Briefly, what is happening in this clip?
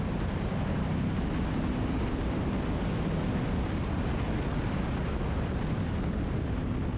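Powerboat running flat out on open water: a loud, steady rush of engine noise, water and wind on the microphone.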